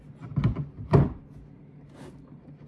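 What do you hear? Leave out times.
Hard plastic parts of a portable sink knocking and rubbing together as the wash basin is worked onto its stand column.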